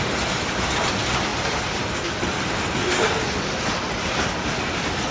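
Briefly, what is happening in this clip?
Norfolk Southern freight cars (covered hoppers, boxcars and tank cars) rolling past close by, their wheels clacking steadily over the rail joints.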